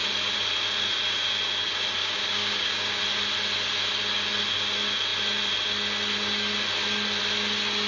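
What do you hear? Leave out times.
Personal bullet-style blender with its cup pressed down on the base, its motor running steadily at full speed as it blends fruit and milk into a smoothie.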